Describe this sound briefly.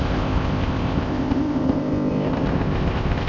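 Ducati S4RS's L-twin engine under hard acceleration, its pitch climbing and falling back several times as it is revved through the gears.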